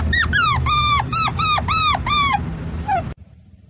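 Puppy whining: a quick run of high whines, about three a second, then two shorter falling ones as it tails off after about three seconds.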